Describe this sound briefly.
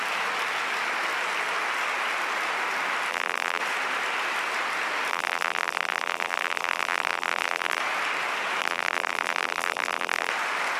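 Audience applauding steadily.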